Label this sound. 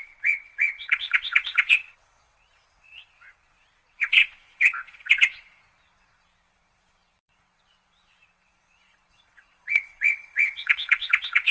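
bird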